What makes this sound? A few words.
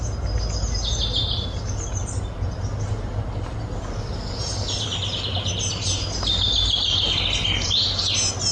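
bird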